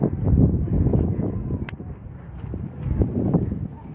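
Wind buffeting the camera microphone in uneven gusts, a low rumbling roar that swells and drops.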